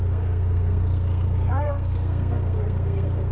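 Narrowboat engine running steadily, a deep even hum with no change in speed.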